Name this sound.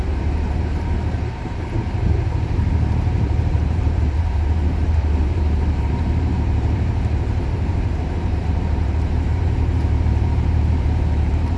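ship engine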